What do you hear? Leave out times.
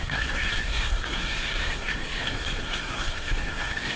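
Kayak paddle strokes on calm, smooth water: the blade dipping in and splashing, with water dripping and trickling off it between strokes.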